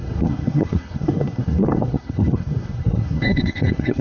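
Wind buffeting a camcorder microphone, with irregular thumps and rumbles of handling as the camera is swung around. Near the end a rapid run of short, high-pitched chirps starts up.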